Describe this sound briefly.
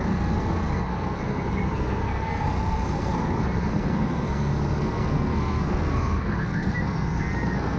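Racing kart's engine running hard on track, heard onboard, its pitch rising and falling with speed through the corners over a loud, steady noise of wind and vibration.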